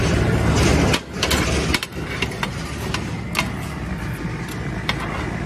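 Steel cleaver clattering and scraping on a steel shawarma tray in irregular knocks as spiced chicken, onion and tomato are turned and mixed before chopping. A low steady hum drops away about a second in.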